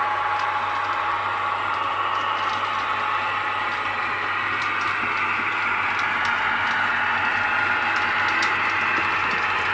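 H0-scale model freight train running along the layout track: a steady whine from the passing model locomotives' motors fades over the first few seconds, while the wheels of a long rake of open wagons rolling on the rails make a rushing rattle with faint clicks that grows toward the end.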